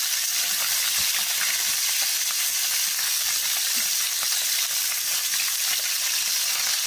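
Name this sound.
frying food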